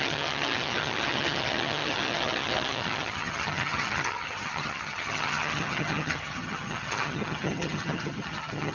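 Heavy hail and rain pelting down in a severe storm: a dense, steady rushing noise that eases a little about three seconds in, leaving scattered sharp hailstone hits and low gusts of wind buffeting the phone's microphone.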